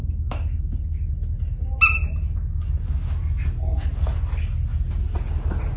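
A single short, high-pitched squeak about one and a half seconds in, over a steady low hum, followed by light rustling and handling noises.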